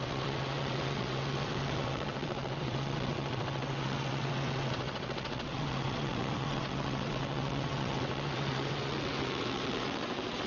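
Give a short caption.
Helicopter engine and rotor running steadily in cruise, heard from inside the cabin: a loud, unbroken drone with a strong low hum.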